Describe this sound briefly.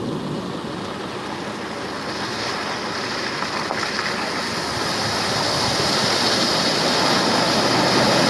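Range Rover P38 driving toward the camera through a flooded, rutted track, its engine growing steadily louder as it nears.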